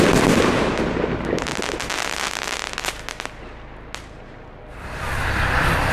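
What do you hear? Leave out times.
Funke aerial fireworks going off.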